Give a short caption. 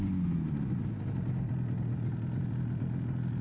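Yamaha RD250C's air-cooled two-stroke twin.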